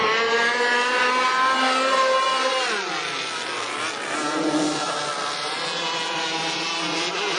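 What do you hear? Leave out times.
Engines of a quad-engine radio-controlled model racing catamaran running flat out, their pitch climbing as the boat accelerates.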